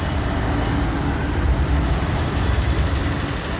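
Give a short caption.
Felt whiteboard duster wiping across a whiteboard.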